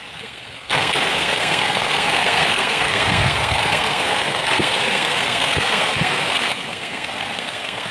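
Steady rain, an even hiss that starts suddenly about a second in and drops off abruptly about six seconds later, with a few faint knocks of drops in it.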